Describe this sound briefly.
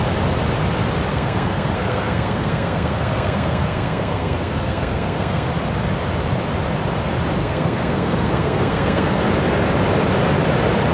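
Typhoon floodwater rushing down a swollen river in a dense, steady roar of water.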